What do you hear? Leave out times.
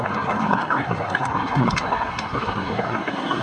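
Underwater ambient noise heard through a camera housing.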